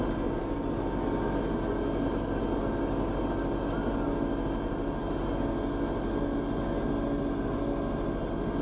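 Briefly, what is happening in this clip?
Renault Ceres 95X tractor engine running steadily under way on the road, heard from inside the cab.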